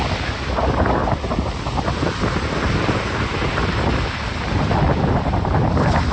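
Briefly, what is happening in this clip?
Strong gusty wind buffeting the microphone, an uneven rumble that swells and dips, over the wash of wind-driven choppy water.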